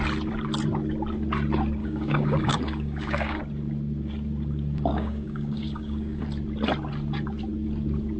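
A small engine running steadily in the background, with irregular splashes and trickles of water as a wet squid handline is hauled in by hand over the side of the boat.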